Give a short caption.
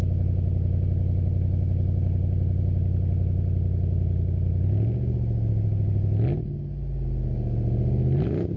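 Lexus GX 470's 4.7-litre V8 cold-started.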